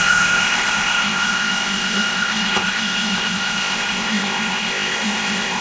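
Cooling fans of a Juniper SRX240 router running steadily, a constant hum with a higher whine over it; one fan is a little obnoxious. A single small click about two and a half seconds in.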